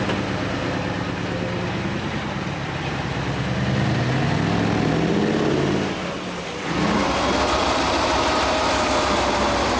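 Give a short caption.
Diesel engine of a Mercedes-Benz off-road trial truck revving up and down under load.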